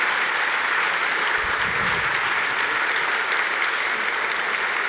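Audience applauding steadily, with a soft low thump about two seconds in.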